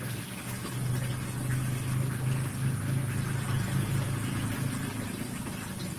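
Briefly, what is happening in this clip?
Steady background hiss.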